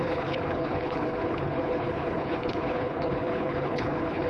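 A steady droning background hum, with a few small clicks and crunches of someone eating French fries, one bite near the end.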